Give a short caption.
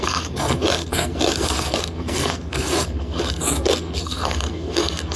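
Close-miked chewing of hard charcoal: dense, irregular crunches and sharp cracks as pieces are bitten and ground between the teeth, over a steady low hum.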